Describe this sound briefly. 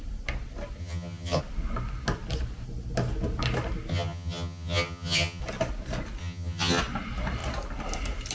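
Small screwdriver working the combination Phillips/flathead screws out of a WADEO 3700W camping gas stove: irregular light metal clicks and scrapes, with the stove's metal parts rattling as they are handled.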